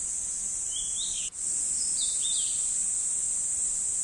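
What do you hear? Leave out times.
Steady high-pitched drone of insects.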